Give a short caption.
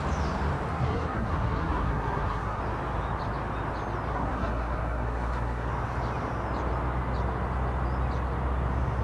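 Steady outdoor ambience: a low rumble of distant traffic, with faint, scattered bird chirps.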